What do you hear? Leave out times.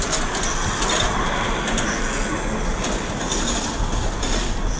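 Background noise of a bicycle ride along a quiet street: a steady rumble of wind and road noise, with birds calling from the trees.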